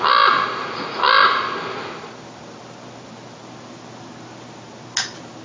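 A crow cawing twice, about a second apart, followed near the end by a single sharp click.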